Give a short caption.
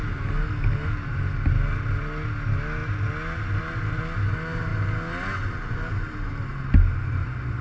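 Snowmobile engine running at low speed.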